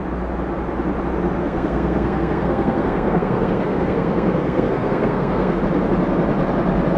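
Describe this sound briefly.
DR class 01 steam locomotive 01 2066 working up a steep grade, not yet in sight.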